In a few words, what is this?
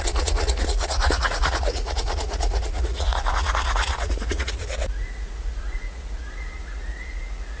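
toothbrush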